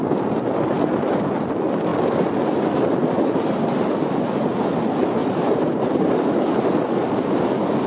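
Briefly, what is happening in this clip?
Steady rush of wind on the microphone mixed with the road noise of a moving car, even throughout with no engine note standing out.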